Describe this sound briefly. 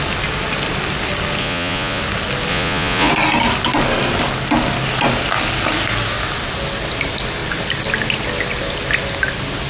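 Breaded bread ball deep-frying in hot oil: a steady sizzle with scattered crackles and pops.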